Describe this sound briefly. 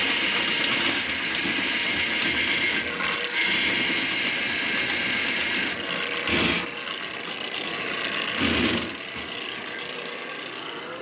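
Motorized drain-cleaning machine running steadily, working a cable through a drain line plugged with grease.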